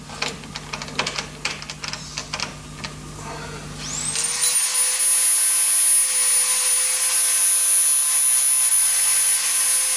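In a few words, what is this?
drill spindle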